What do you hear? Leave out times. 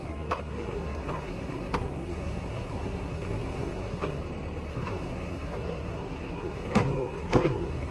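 Heavy diesel engine running steadily at low revs, with scattered sharp knocks and clanks.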